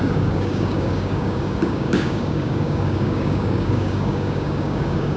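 Steady low hum of an Alstom Metropolis C751C metro train standing at the platform with its doors open, with one short click about two seconds in.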